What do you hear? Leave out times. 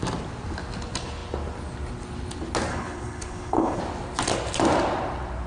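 Steel windshield removal knife being pushed along the edge of the windshield to cut through the urethane adhesive.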